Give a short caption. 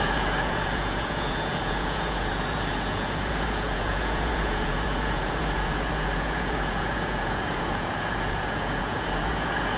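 Steady low rumble of an East Midlands Railway Class 222 Meridian diesel train idling at the platform.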